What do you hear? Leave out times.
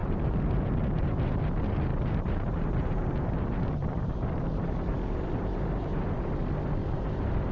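Steady wind buffeting the microphone on a moving ride, over the low, even noise of the vehicle and road.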